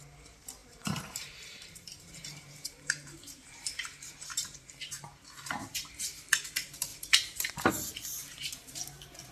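Small dogs playing on a wooden floor: faint irregular clicking and tapping, with three louder thumps.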